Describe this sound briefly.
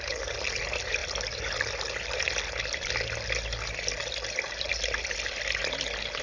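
Small mountain stream running over rocks, water splashing in a shallow cascade with a steady, even rush.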